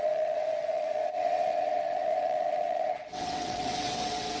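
Pressure-washer pump running with a steady high whine while its water jet hisses against an air-conditioner unit; the spray hiss grows louder about three seconds in.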